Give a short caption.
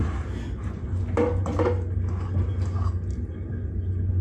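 A metal spoon scraping and tapping in a small ceramic bowl, a few light clicks spread through, over a steady low hum.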